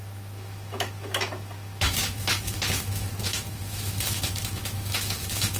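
Sanyo TP-388 auto-return turntable cycling: a few faint mechanical clicks about a second in, then the stylus setting down on a 45 rpm single about two seconds in, followed by soft crackle and pops from the record's run-in groove over a low hum.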